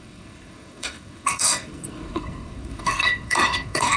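Metal spoon clinking and tapping against a small ceramic bowl and a stainless-steel saucepan while egg yolks are scraped into the pan. After a quiet start come a few scattered clicks, then a quick run of sharp taps near the end.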